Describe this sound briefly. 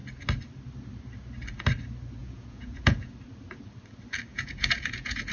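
Hands handling a Huawei Nova 5T's plastic frame on a silicone repair mat.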